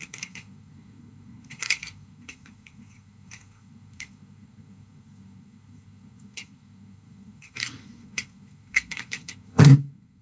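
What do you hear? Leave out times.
Pyraminx being turned in a speedsolve, with scattered light clicks of its plastic pieces over a faint steady hum.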